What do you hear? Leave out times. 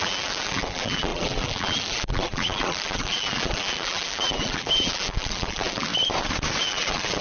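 Backyard consumer aerial fireworks going off in rapid, overlapping succession: dense bangs and crackling with no pause. Short high chirps recur throughout.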